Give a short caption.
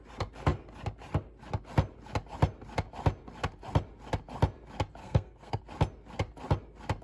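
Plastic Pampered Chef Rapid-Prep Mandoline being pumped, its handle pushed down again and again to cut cucumber into thin julienne sticks.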